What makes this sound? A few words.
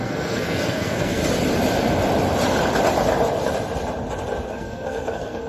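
train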